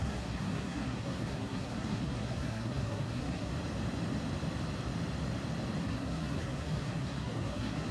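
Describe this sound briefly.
River water pouring over a weir: a steady, deep rushing noise that does not change.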